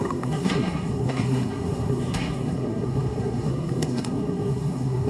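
Steady hum of supermarket refrigeration, the open refrigerated meat case and store cooling, holding two even tones over a low rush. A few short clicks from handling or footsteps, the sharpest near the end.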